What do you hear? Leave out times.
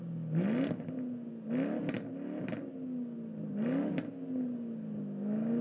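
2010 Ford Mustang GT's V8 exhaust, recorded at the tailpipes, revved in a quick series of short throttle blips that each rise sharply and fall back.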